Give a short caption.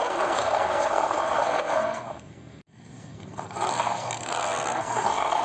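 Plastic toy vehicles pushed by hand through sand on concrete: a continuous gritty scraping and rolling of the plastic wheels and bodies over the grit.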